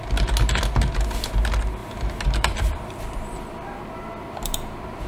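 Typing on a computer keyboard: an irregular run of keystrokes, with a few more clicks near the end.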